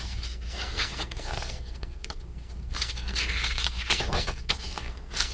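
Glossy pages of a K-pop album photobook being turned and handled, with irregular paper rustles and light clicks.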